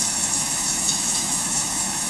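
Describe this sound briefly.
A running shower: a steady hiss of water spray with no breaks.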